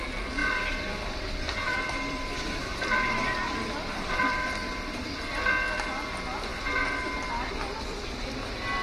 Marktplatz in Tübingen (ohne Wochenmarkt): Stimmen von Einheimischen und Touristen, Brunnen, Rathaus-Glockenspiel, Glocken verschiedener Kirchen in der Nähe.
Marketplace in Tübingen (without weekly market): Voices of locals and tourists, fountains, town hall glockenspiel, bells of various churches nearby.
Baden-Württemberg, Deutschland, 17 September, 12:00